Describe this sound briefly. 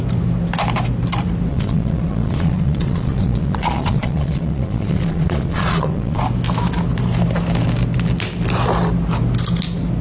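Clear plastic cups, domed lids and small items being handled on a table: scattered clicks, taps and crinkly rustling.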